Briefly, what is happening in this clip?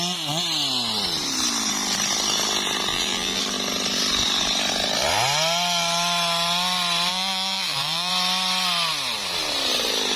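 Stihl two-stroke chainsaw cutting into a teak trunk. It runs at high revs in three long spells, the pitch sagging and recovering as the chain bites, and drops back between them.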